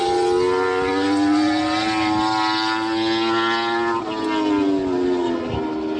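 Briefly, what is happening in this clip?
MotoGP race bike's four-cylinder engine at high revs, its pitch climbing steadily as it accelerates out of a corner.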